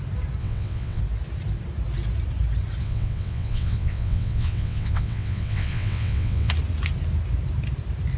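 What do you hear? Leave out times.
Continuous high-pitched insect trill, rapidly pulsing at one steady pitch, over a low outdoor rumble of wind or camera handling.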